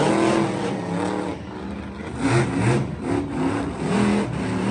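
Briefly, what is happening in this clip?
Monster truck engines revving hard, the pitch rising and falling as the trucks accelerate and turn.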